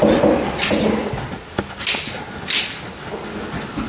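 Scissors cutting the thin ladder cords of a faux wood blind and the cords being pulled free: a few short, hissy snips and a light click.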